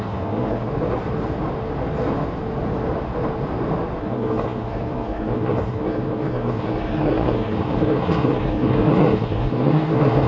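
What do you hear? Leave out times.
JR 313 series electric train running, heard inside the motor car KuMoHa 313-4.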